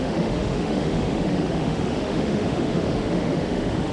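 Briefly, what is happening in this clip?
Steady rush of a waterfall plunging into a gorge stream, with the water flowing below it.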